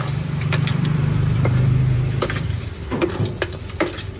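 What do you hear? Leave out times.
A wooden spatula stirs and tosses spaghetti and seafood in a hot sizzling pan.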